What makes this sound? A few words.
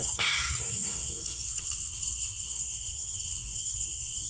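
bow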